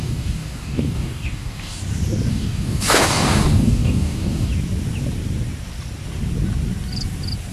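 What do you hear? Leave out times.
Wind buffeting the microphone outdoors, in gusts that rise and fall, with a few faint high bird chirps.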